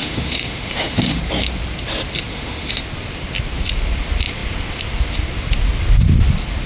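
A hedgehog eating from a food dish: quick, irregular crunching clicks as it chews. There is a low, dull thud about six seconds in.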